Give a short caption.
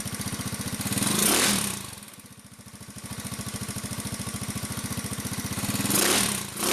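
Yamaha Mio scooter's single-cylinder four-stroke engine, bored out with a 59 mm block and breathing through an Apido aftermarket exhaust, idling and being blipped on the throttle.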